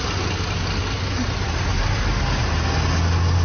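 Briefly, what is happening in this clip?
Street traffic beside a city bus: steady engine and road noise from the bus and passing cars.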